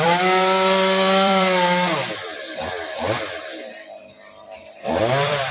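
Stihl two-stroke chainsaw revved up to full speed at once, held there for about two seconds, then dropping back to a low, uneven idle. A second short rev rises and falls near the end.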